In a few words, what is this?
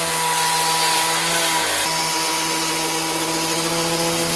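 power tool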